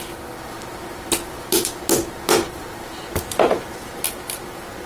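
About six sharp knocks on wood in quick succession, the loudest three evenly spaced near the middle, each with a short ring.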